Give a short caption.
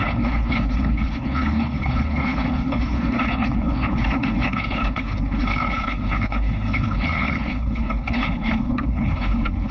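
Side-by-side UTV's engine running at a fairly steady speed while it drives a dirt trail, with a strong low rumble.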